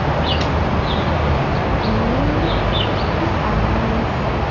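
Outdoor ambience: a steady background hum with small birds giving short, high chirps, repeated irregularly every half second or so.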